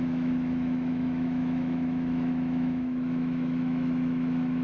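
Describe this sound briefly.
Passenger ferry's engine running steadily while the boat is under way: a loud, even drone heard from aboard.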